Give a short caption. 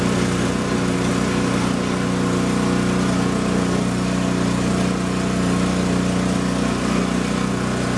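Husqvarna 1830HV snowblower's 414 cc single-cylinder engine running steadily.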